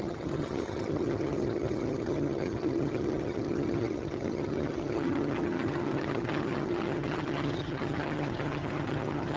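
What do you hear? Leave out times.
Motorcycle riding at steady cruising speed: the engine runs with a steady drone under heavy wind rushing over the microphone.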